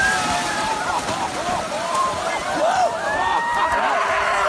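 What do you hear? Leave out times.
A crowd of people splashing through ice-cold lake water, with many voices yelling and shrieking over one another throughout.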